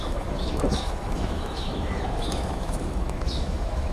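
Close-miked chewing and lip-smacking on a mouthful of rice and chicken curry eaten by hand, a quick run of short wet clicks.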